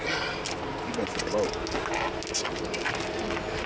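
Dice clicking and clattering on asphalt, a few sharp clicks with a cluster about two and a half seconds in, over quiet men's voices and a steady hum.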